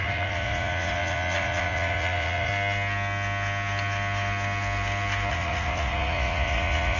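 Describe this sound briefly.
Electric hair clipper running with a steady buzz as it cuts short hair at the side of a man's head.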